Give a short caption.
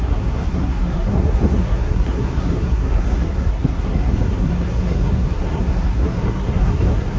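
Steady low rumble inside a Maserati GranTurismo at highway cruising speed: the engine's drone mixed with tyre and wind noise, with no revving or gear changes.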